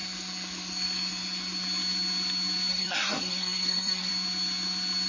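Electric kitchen mixer (batidora) running steadily under its lid, churning a batter of eggs, orange juice, oil and sugar, with a steady motor hum and a high whine. One short noise about three seconds in.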